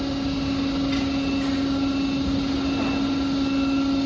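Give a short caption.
McIntyre 1300 BOSS engine cracker running, its hydraulic power unit giving a steady hum.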